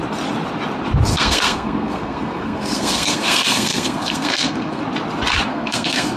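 Sheets of paper rustling and flapping as a small child picks them up and flips them, in several short bursts.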